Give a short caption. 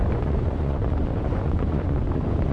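Steady road and wind noise from a moving vehicle, a constant low rumble with wind on the microphone.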